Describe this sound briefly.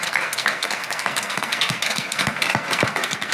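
A roomful of people applauding together, with some sharp single claps standing out close by.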